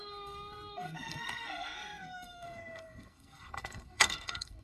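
A rooster crowing once, a single call of about three seconds that falls in pitch at the end. A sharp knock follows about four seconds in.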